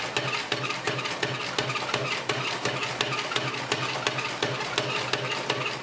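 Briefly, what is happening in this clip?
Power hammer pounding a red-hot axe blank in rapid, even blows, over a steady low hum.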